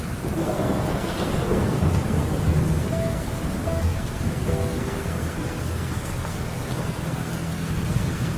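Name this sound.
thunderstorm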